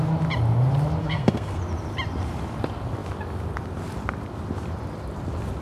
Neckar, Poppenweiler, Deutschland - Sounds of springtime
Sounds of springtime
Baden-Württemberg, Deutschland